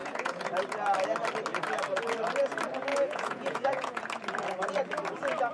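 Many voices shouting and calling over one another, with scattered hand claps.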